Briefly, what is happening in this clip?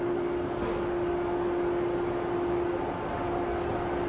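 Electric train at a station with a steady hum from its equipment over a constant rumbling noise.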